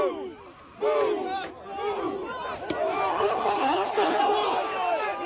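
Crowd of protesters shouting and yelling at police, many loud voices overlapping, with a single sharp knock about halfway through.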